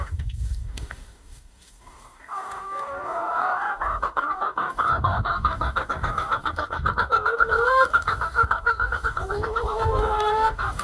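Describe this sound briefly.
Hens clucking.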